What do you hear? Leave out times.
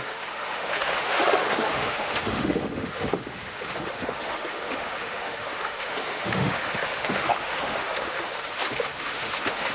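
Rowboat oars dipping and pulling through calm seawater, with splashing and lapping of water around the hull and shoreline rocks and scattered small clicks and knocks. The water sound swells now and then.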